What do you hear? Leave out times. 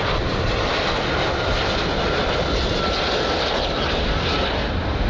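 Boeing 757-200 airliner on final approach, gear down, its twin turbofan engines running with a steady high whine over a low rumble.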